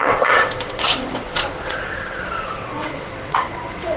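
A metal fork scraping and tapping on a paper-lined tray as sticky candied watermelon-rind cubes are spread out to dry. Two louder scrapes come right at the start, followed by scattered light clicks.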